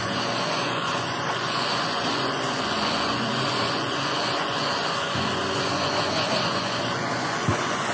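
Hand-held hot-air blower running steadily, a constant rushing airflow with a faint steady whine from its fan motor.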